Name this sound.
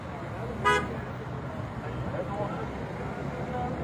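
car horn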